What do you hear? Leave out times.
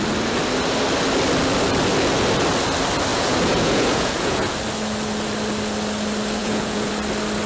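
A radio-control Piper Cub's motor and propeller in flight, heard from a camera on the plane under heavy wind rush.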